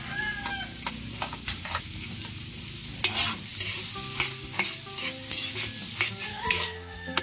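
Chopped onion and garlic sizzling in hot oil and margarine in a large metal wok, stirred with a metal ladle that scrapes and clinks against the pan many times.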